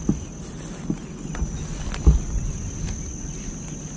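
Steady high-pitched trill of crickets in tall grass, with a few low footfall thumps as someone walks through the grass, the loudest about two seconds in.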